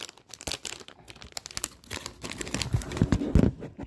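A printed plastic blind-bag wrapper being torn open and crinkled by hand in irregular crackling bursts, with the loudest crackle about three and a half seconds in.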